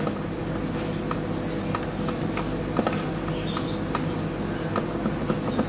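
Small push-buttons on an LCD monitor's front bezel clicking at irregular intervals as they are pressed to step through the on-screen menu, over a steady low hum.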